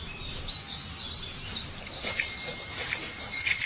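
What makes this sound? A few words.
bell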